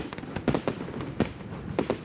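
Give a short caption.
Fireworks display.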